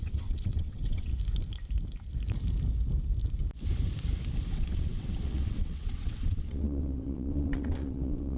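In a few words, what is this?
wind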